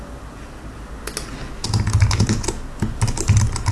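Typing on a computer keyboard: a quick run of keystrokes starting about a second in and going on to the end.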